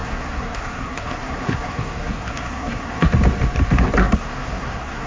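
Typing on a computer keyboard: soft, scattered keystrokes, with a denser run of them about three to four seconds in.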